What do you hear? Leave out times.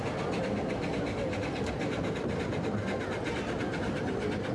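A 12¼-inch gauge miniature steam train running steadily, heard from on board: continuous wheel-and-track noise with a fast, even run of clicks.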